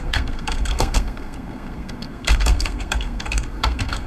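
Typing on a computer keyboard: irregular key clicks, thinning out for about a second in the middle, then a quicker run of keystrokes.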